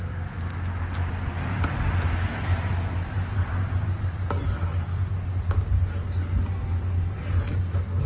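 Rice boiling in an aluminium pot, stirred with a metal ladle that clinks against the pot a handful of times, over a steady low rumble.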